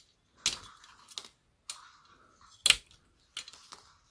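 Small hard-plastic model-kit parts being twisted and snapped off their runner by hand: several short, sharp plastic clicks, the loudest about three seconds in.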